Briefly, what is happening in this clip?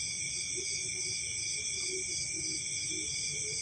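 Night chorus of crickets and other insects: a steady, dense trilling at several high pitches, one of them pulsing in an even rhythm.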